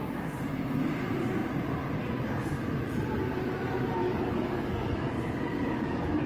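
Seoul Subway Line 5 train pulling into an underground station, its cars running past behind the platform screen doors with a steady running noise that swells slightly as it comes in.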